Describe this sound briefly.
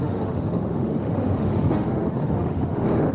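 Steady rushing wind noise buffeting the microphone from a moving car, mixed with road noise.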